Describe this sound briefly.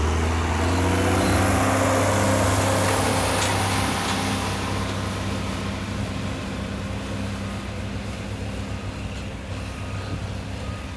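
John Deere tractor engines running as they drag a leveling bar and a weighted packer over a pulling track.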